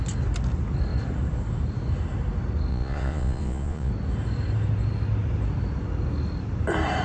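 Motor oil being poured from a quart bottle into a generator's oil fill, faint against a steady low rumble, with a brief rustling noise near the end.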